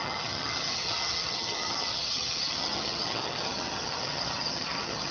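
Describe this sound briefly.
Boeing 777-200 airliner's jet engines running with a steady whine over a loud rushing noise as it is pushed back by a tug.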